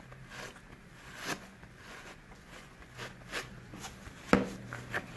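Wet, soapy foam sponge squeezed by rubber-gloved hands, making irregular soft squelches and clicks; a sharper click about four seconds in is the loudest.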